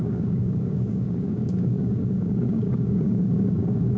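Distant roar of an Ariane 5 rocket climbing with its solid rocket boosters still burning: a steady low rumble.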